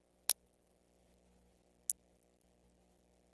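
Steady low electrical hum on the nest-cam microphone, broken by two sharp clicks, a loud one about half a second in and a softer one about a second and a half later.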